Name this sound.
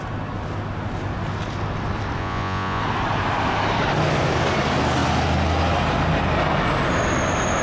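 bus engine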